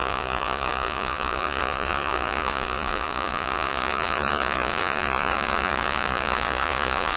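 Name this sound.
truck engine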